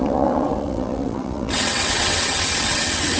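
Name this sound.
chainsaw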